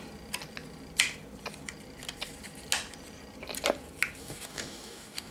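Hands fiddling with a small object, making scattered light clicks and rustles at an irregular pace, a few of them sharper than the rest.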